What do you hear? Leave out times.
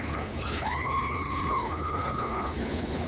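Race cars running laps on a short oval track, a steady loud engine drone, with voices heard over it.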